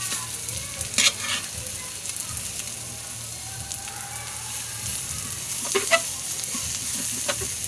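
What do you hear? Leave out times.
Eggs with malunggay leaves sizzling in oil in a metal wok, with a metal spatula scraping and clinking against the pan as they are turned.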